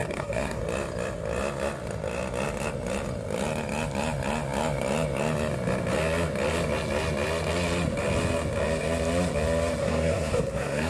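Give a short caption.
Gasoline engine of a 60cc DLE two-stroke on an RC aerobatic airplane, running continuously, its pitch rising and falling with the throttle.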